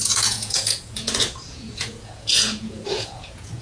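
Close-up crunching of a raw celery stalk being bitten and chewed: a string of sharp, crisp crackles, densest in the first second and a half, then a few single loud crunches.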